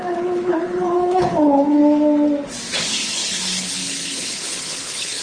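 Kitchen faucet turned on about two and a half seconds in, water running steadily for about three and a half seconds, then shut off abruptly. Before it come a few held pitched tones that slide down.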